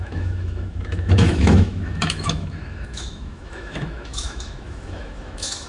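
A classroom door being opened: two loud knocks from the handle and door as it is pushed open, then a scatter of lighter clicks and creaks, over a steady low rumble.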